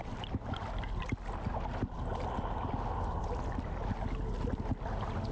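Underwater sound from a camera submerged in the sea: a dense, rumbling wash of moving water with many scattered clicks and crackles, and a faint steady hum at times.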